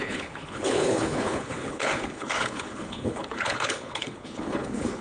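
Hard plastic toy car-hauler truck being handled: a scatter of clicks and knocks as its rear ramp is let down and a die-cast toy car is taken out.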